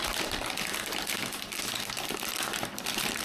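Small plastic snack packet crinkling and crackling as it is pulled open and handled, a dense run of quick, irregular crackles.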